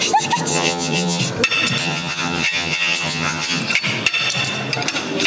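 A steak knife sawing through a steak and scraping against a ceramic plate, in quick rasping strokes at first, then separate knocks of the blade on the plate.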